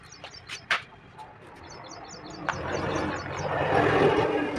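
Compressed air hissing from an air-hose nozzle, starting about two and a half seconds in, swelling, then easing off near the end. A sharp click about a second in, and small birds chirping over and over.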